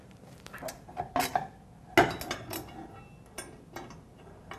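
Light, irregular metallic clinks and taps of small bolts, nuts and a socket wrench against steel license and reflector brackets as they are bolted together on a wooden table.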